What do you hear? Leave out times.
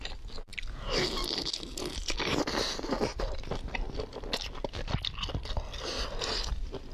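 Close-miked eating: biting and chewing with crunching and wet mouth clicks, with louder stretches of chewing several times through.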